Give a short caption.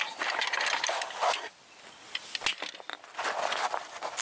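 Nylon fabric of a tool sheath rustling and scraping as it is handled and a wooden-handled tool is slid out, with a few sharp clicks along the way.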